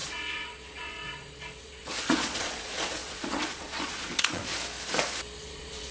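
Plastic bags rustling as plastic food containers are lifted out and handled, with a few light knocks of the containers and lids. It starts about two seconds in and stops suddenly about three and a half seconds later.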